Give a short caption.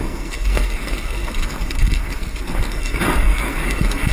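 Wind buffeting a body-worn camera's microphone during a downhill run on a groomed ski slope, with the hiss and scrape of edges sliding over packed snow and many small knocks from bumps.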